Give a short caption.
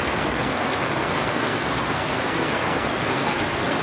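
Steady rain falling on garden foliage and wet, puddled ground: an even, unbroken hiss of drops.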